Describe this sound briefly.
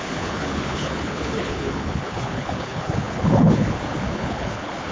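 Steady outdoor background hiss.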